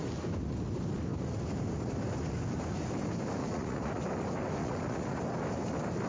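Motorized outrigger boat under way: its engine running steadily, mixed with wind buffeting the microphone.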